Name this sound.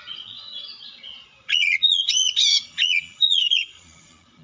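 magpie-robin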